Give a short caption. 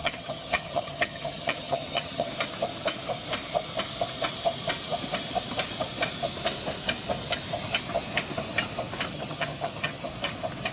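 Small 15-inch-gauge steam locomotive working a train.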